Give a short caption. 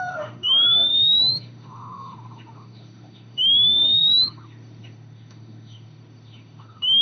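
Oriental magpie-robin (kacer) giving its call to a rival.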